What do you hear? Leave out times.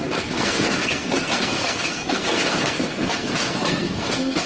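Passenger train running at speed, heard from aboard the moving coach: the wheels rattle and click over the track against a continuous rumble and rush of noise.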